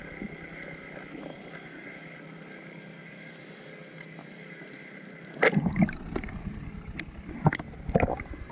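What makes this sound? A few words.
underwater water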